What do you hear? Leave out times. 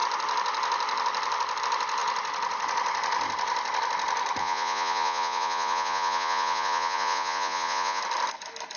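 Motorised miniature Kubota diesel engine model running, a fast, even mechanical clatter like a tiny single-cylinder diesel.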